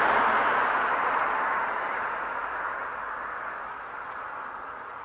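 A passing vehicle's road noise, loudest at the start and fading steadily away. A few short, high chirps come in over the second half.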